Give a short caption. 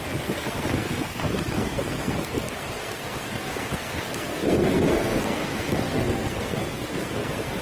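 Heavy rain pouring steadily in a storm.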